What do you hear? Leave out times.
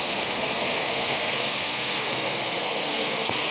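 Steady, even hiss of rushing air that does not change over the whole stretch.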